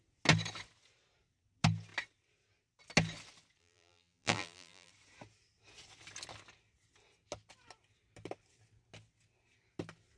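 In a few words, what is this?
impacts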